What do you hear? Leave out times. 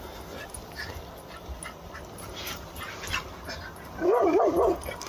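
Labrador retriever barking at a deer.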